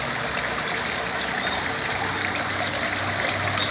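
Water steadily trickling and splashing into a barrel fish tank from the aquaponic system's return pipe.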